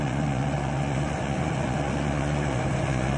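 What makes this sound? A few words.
combine harvester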